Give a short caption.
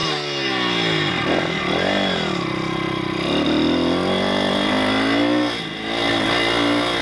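YX 160cc single-cylinder four-stroke pit bike engine being ridden hard.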